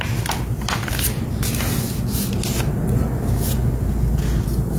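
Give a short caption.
Irregular light clicks, rustles and rubbing as the communion chalice, paten and linens are handled and cleaned at the altar after communion, over a steady low hum.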